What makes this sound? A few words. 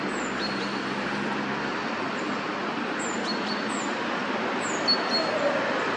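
traffic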